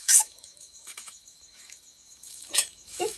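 A few light clinks and scrapes of a metal fork and tongs against a steel saucepan and plates while noodles are served, separated by quiet stretches.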